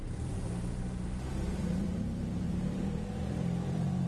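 Cars pulling away from a stop and accelerating, their engine notes rising in pitch from about half a second in, over a steady traffic rumble.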